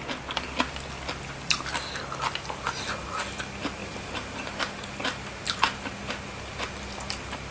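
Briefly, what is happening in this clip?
Close-miked chewing and biting through mouthfuls of spicy seafood papaya salad.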